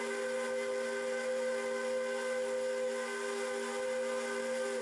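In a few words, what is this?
steam locomotive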